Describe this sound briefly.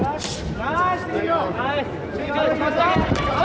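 Kickboxing strikes landing.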